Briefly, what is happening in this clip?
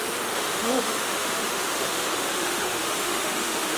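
Mountain stream rushing over rocks and down a small cascade: a steady wash of water.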